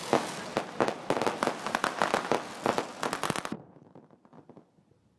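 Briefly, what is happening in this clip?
Fireworks going off close by in rapid, dense pops and bangs.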